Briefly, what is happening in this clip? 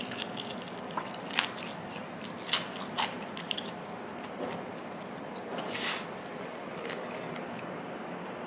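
Close-miked eating sounds of black-bean instant noodles with fried egg being picked up with chopsticks and eaten.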